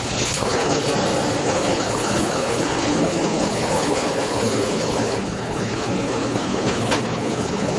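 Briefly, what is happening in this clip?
Handheld gas kitchen torch running with a steady rushing hiss and low hum as its flame sears and dries the honey glaze on roast chickens.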